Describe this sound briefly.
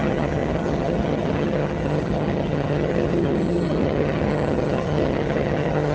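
CN grain train's covered hopper cars rolling across a steel truss bridge, a steady rumble and clatter of wheels on rail.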